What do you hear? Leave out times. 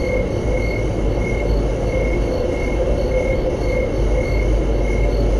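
Steady room drone of hum and hiss, with a faint tone that pulses evenly all through.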